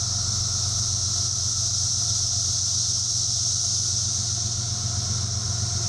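Diesel locomotives of a freight train approaching down the track, running with a steady low drone, under a steady high-pitched hiss.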